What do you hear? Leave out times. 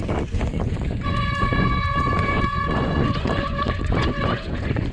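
Wind buffeting the microphone over the knocks and rattles of a mountain bike rolling down a rocky trail.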